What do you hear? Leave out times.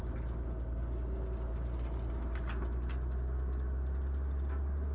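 Army wrecker truck's GMC 270 inline-six engine running as the truck is driven, a steady low rumble.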